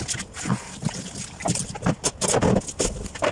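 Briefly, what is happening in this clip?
Tap water running into a stainless-steel sink as dish-rack parts and kitchenware are rinsed and handled, with frequent knocks and clatters.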